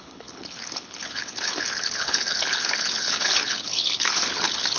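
Evapo-Rust rust remover poured in a steady stream into a plastic tub, splashing and bubbling over old steel calipers and dividers. It starts faint and grows louder over the first second or two as the stream builds, then runs steadily.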